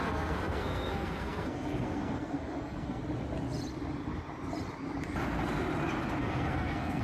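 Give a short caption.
Steady rumble of city street traffic, with a tram running on the street's rails.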